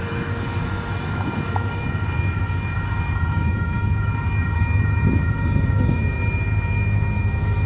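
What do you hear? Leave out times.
Railroad crossing warning bell ringing steadily while a Union Pacific freight train approaches, the low rumble of its diesel locomotive growing gradually louder.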